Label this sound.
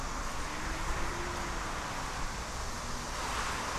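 traffic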